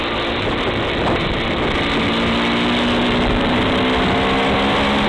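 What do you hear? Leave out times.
KTM 125 EXC two-stroke single-cylinder engine running under load as the bike is ridden.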